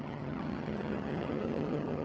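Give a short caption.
A car driving up the road and passing close by, its engine and tyres making a steady rushing noise.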